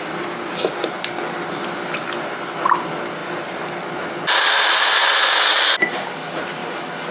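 Magic Bullet personal blender running in one short burst of about a second and a half, pulping leaves in milk; it starts and cuts off abruptly. A few light taps and clinks of the cup come before it.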